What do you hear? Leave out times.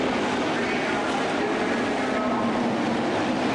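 A pack of hobby stock dirt-track race cars with V8 engines running together around the oval, their many engine notes rising and falling as they lap.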